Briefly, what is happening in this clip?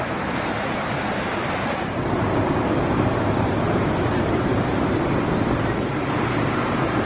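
Steady cabin noise of a Boeing 737-400 airliner in flight, from engine and airflow.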